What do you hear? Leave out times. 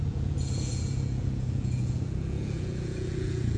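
A motor engine running steadily.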